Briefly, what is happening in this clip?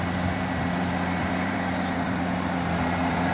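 Fendt Vario 820 tractor's six-cylinder diesel engine running steadily under load while pulling a five-furrow plough through wet ground, growing steadily louder as it draws nearer.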